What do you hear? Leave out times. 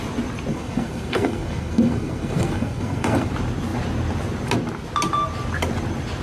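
Broth boiling hard in an aluminium pot, a steady bubbling hiss, with a metal ladle clinking sharply against the pot about a dozen times, a few of the clinks ringing briefly.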